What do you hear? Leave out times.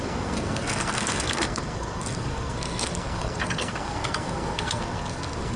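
Food-handling sounds: crinkling aluminium foil and a knife cutting through barbecued pork, heard as scattered short clicks and crackles over a steady low background rumble.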